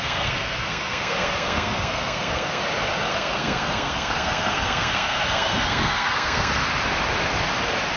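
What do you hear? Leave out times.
Surf washing and breaking on a rocky shoreline below, with wind gusting on the microphone.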